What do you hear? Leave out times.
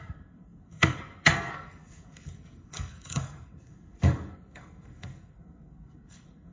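Raw lamb being handled and cut on a wooden cutting board: irregular thuds and knocks as the meat and a large knife meet the board.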